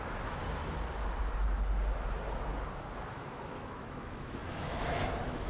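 Road traffic noise, an even rushing sound over a deep low rumble that swells about a second in and again near the end.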